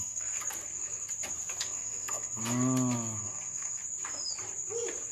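A steady high insect trill, like a cricket, runs throughout. Over it come two drawn-out, wordless low vocal sounds from a man, one at the start and one about two and a half seconds in.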